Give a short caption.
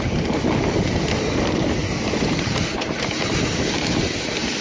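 Mountain bike riding down a dirt trail: steady wind rushing over the camera microphone, with tyre noise and frequent small knocks and clicks from the bike over rough ground.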